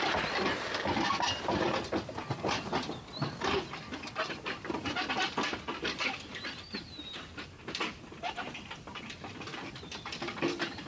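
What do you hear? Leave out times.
Mule-drawn tipping cart moving over dry, stubbly ground with the mule's hoofs.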